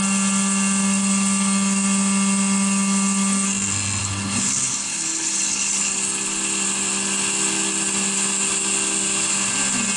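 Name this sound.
CNC milling machine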